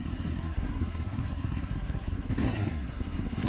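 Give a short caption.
2003 Honda CBR954RR's inline-four idling through an aftermarket Akrapovič carbon exhaust.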